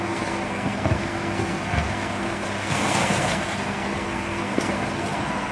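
A steady low mechanical hum, like a motor running, with a few short knocks and a rustle of things being handled.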